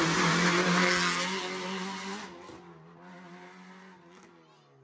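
Rally car passing close at high revs, then pulling away up the hill. About two seconds in, the engine note drops away sharply and carries on faintly in the distance, its pitch dipping and rising with the throttle and gear changes.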